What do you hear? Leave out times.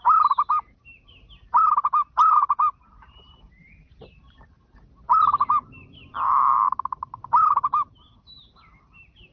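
Zebra dove cooing.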